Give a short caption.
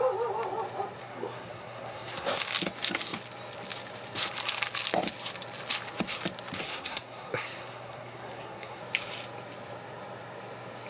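Hands kneading and squeezing grainy, seasoned Impossible Burger plant-based mince in a stainless steel bowl, with irregular short crackles and squelches as the mixture is worked between the fingers.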